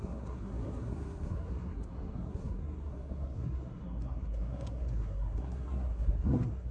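Jeep Renegade driving over sand in four-wheel-drive lock (automatic sand mode), its engine running under load with the engine note shifting up and down. A few short knocks and clatters come near the end.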